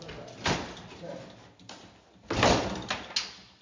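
A broken-in door being handled: a sharp knock about a second in, another near two seconds, then a longer scraping rattle, the loudest sound, near three seconds.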